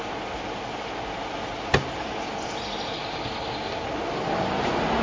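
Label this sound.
gunshot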